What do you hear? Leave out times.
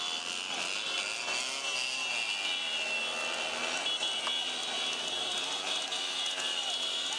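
Motorcycle engines running close by at speed, with men's voices shouting over them.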